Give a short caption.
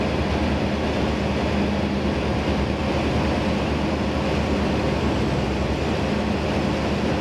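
Rotax 912ULS flat-four engine and propeller of a Merlin ultralight running steadily in flight, heard from inside the open-framed cockpit with airflow noise.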